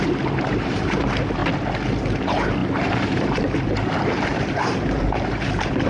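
Water splashing with a swimmer's front-crawl arm strokes, about once a second, over a steady low hum and wind on the microphone.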